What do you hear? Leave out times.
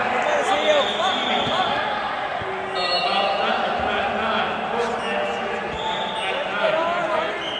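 Echoing sports-hall ambience at a wrestling meet: many voices talking and calling out at once, with occasional dull thuds of bodies on the wrestling mats.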